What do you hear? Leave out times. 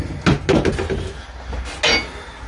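An old tire being worked off a wheel on a manual tire changer: a string of rubber-and-metal knocks and thuds.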